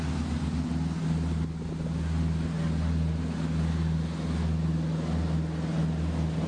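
Motorboat engine running at a steady low hum while under way, with water rushing past the hull and wind on the microphone.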